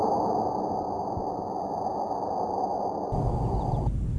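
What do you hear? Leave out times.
Estes C6-5 black-powder model rocket motor firing at lift-off.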